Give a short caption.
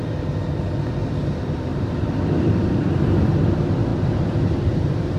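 Automatic conveyor car wash heard from inside the car.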